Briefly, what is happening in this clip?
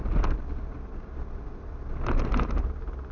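Low, steady road and engine rumble of a car driving slowly, heard from a dashboard camera inside the cabin.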